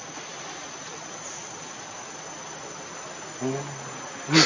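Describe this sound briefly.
Steady, high-pitched drone of insects in the surrounding forest, one unbroken tone.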